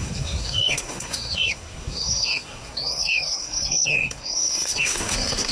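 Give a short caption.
Buzzard chicks at the nest calling in short, high, downward-slurred cries.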